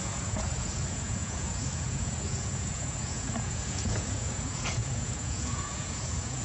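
Steady high-pitched insect chorus ringing on one tone, over a low rumble, with a couple of soft knocks about three and a half and four and a half seconds in.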